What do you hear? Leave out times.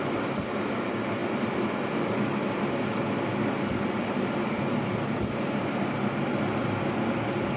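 Electric heater and fans of a bed bug heat-treatment set-up running together: a loud, steady rush of blown air with a low hum underneath.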